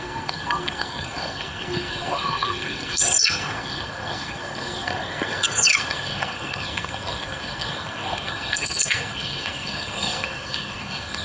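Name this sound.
bird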